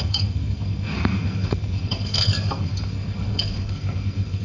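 Wrist bangles clinking against each other and against a glass mixing bowl while hands knead soft dough in it: a scatter of light ringing clinks and a few duller knocks.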